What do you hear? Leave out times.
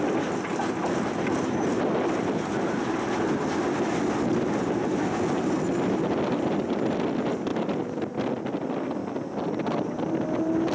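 Tram in motion, heard from inside: the steady running noise of its steel wheels on the rails.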